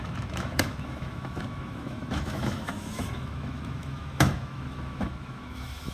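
2017 Ez-Pack Goliath rear-loading garbage truck's CNG engine idling steadily while trash carts are tipped into its hopper by hand. Plastic carts knock against the hopper several times, loudest about four seconds in.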